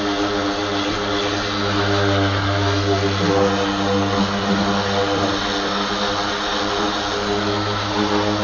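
DeWalt corded random orbital sander running steadily while sanding wooden bed slats: a level motor hum over the hiss of the pad on the wood.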